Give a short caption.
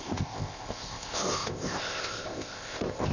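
Body-worn camera rubbing and knocking against the officer's uniform as he walks around a patrol car to its rear door, with many short knocks and clicks over a steady low rumble.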